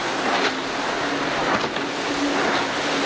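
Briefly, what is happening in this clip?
Motorboat engines running over the noise of waves and wind.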